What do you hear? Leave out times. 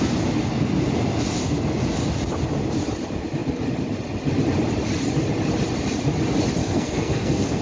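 Diesel-hauled freight train of tank wagons passing through at speed.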